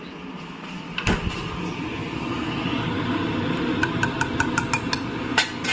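A steel ladle stirring curry in an open pressure cooker pot on a gas stove, clinking against the metal pot in a quick run of taps, over a steady rushing noise from the cooking. A single sharp knock comes about a second in.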